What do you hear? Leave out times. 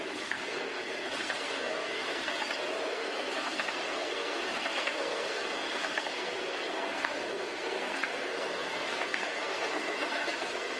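Double-stack intermodal freight cars rolling past: a steady rumble of steel wheels on rail with a repeating clickety-clack as the wheels cross rail joints.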